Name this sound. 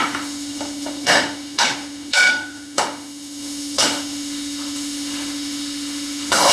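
frying onions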